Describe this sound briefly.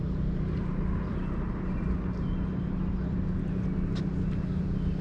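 Steady low mechanical hum under an even wash of background noise, with a few faint ticks.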